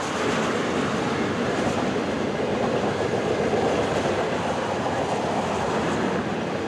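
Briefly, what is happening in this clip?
Railcars of a passing train rolling by on the track: a loud, steady clatter of steel wheels on rail that runs unbroken throughout.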